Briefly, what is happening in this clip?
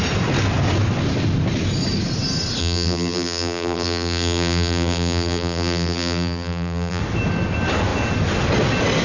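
Double-stack intermodal freight train's well cars rolling past on a curve: a steady rumble of steel wheels on rail with high-pitched wheel squeal.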